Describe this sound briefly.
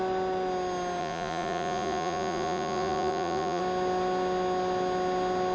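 Brushless electric motor and pusher propeller of a Bixler 3 RC foam plane running at high throttle in flight: a steady whine with a rushing noise beneath.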